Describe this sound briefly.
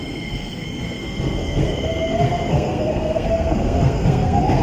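Keikyu New 1000 series electric train pulling out of the station.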